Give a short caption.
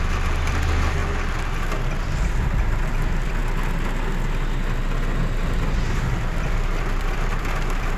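Heavy rain pelting a car's roof and windshield, heard from inside the cabin while driving, over a steady low rumble of engine and tyres on the wet road.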